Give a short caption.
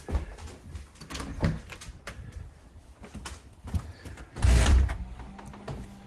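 Footsteps and small knocks while walking.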